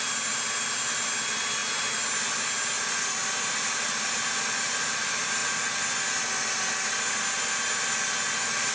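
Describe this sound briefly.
Metal lathe running steadily.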